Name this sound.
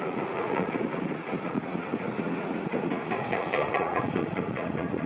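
ferry engine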